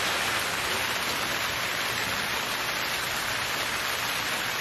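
Steady rain falling on a wet street, an even hiss of drops on the pavement.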